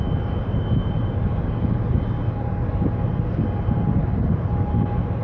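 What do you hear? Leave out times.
Steady low rumble across the container port, with wind buffeting the microphone in gusts and a faint steady whine.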